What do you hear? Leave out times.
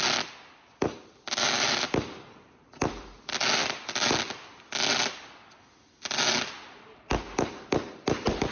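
Aerial fireworks firing shot after shot.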